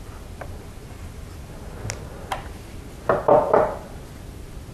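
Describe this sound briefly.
Small scattered clicks and taps of a hand Torx driver on the CPU socket's metal retention screws and frame.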